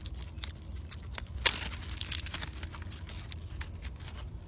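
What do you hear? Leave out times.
Small handling noises: plastic packets crinkling and tearing, and light clicks of a spoon and cup.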